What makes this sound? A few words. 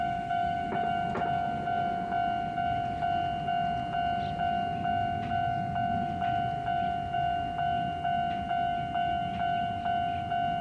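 level crossing bell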